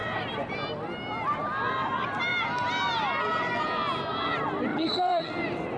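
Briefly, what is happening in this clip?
Several voices shouting and calling out over one another during play in a women's lacrosse game.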